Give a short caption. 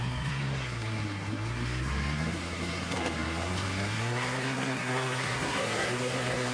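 Four-wheel-drive Ford Maverick (a rebadged GQ Nissan Patrol) revving hard under load as it climbs a steep, rutted dirt track, its wheels spinning in the loose, dusty soil.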